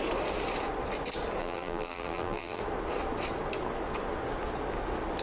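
A person slurping instant noodles off a fork: a run of short hissing sucks over the first three seconds or so, then only a few faint ones.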